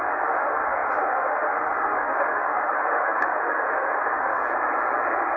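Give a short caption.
Steady static hiss from a Tecsun PL-990x shortwave receiver's speaker, tuned to an open 80-metre lower-sideband channel with no station transmitting. The hiss sounds thin, cut off at the top and bottom like telephone audio.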